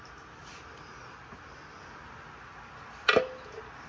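One sharp metallic clink with a brief ring about three seconds in, from the cover being pried off the engine, over a faint steady room background.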